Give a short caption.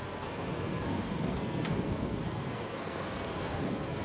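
Four-wheel drive's engine labouring through soft beach sand.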